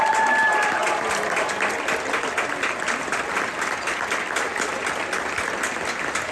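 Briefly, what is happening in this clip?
A large theatre audience applauding, a dense patter of many hands clapping.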